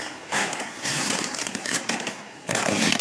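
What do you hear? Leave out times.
Clear plastic bags and bubble wrap crinkling as they are handled and wrapped around a robot, in a few loud, irregular bursts.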